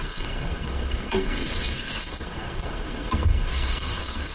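Kitchen knife blade drawn lightly across an 800 whetstone in single stropping strokes: three soft scraping hisses about two seconds apart, each starting with a light tap as the blade is set on the stone. The stropping deburrs the edge.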